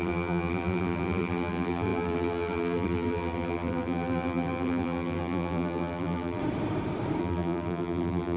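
Moscow Metro Rusich train pulling out of the station: a steady rumble of wheels on rail, with the traction motors' whine slowly rising in pitch as it picks up speed.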